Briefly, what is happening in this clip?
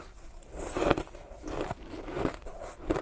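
Biting and chewing chunks of blue frozen ice: a dense, continuous run of crisp crunches and crackles.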